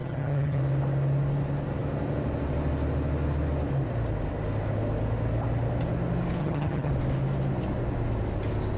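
A vehicle's engine running steadily, its low hum shifting in pitch about three and a half seconds in, with general road-like noise over it.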